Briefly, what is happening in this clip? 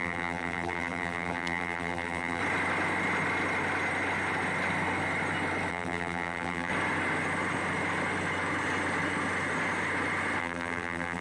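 Truck-mounted borewell drilling rig running steadily while it drills: a loud, constant machine noise with a steady high whine.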